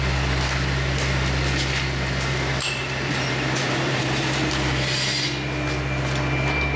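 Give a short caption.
KATO hydraulic excavator's engine running steadily while its demolition grapple pulls apart a wooden building, with scattered knocks, cracks and splintering of timber.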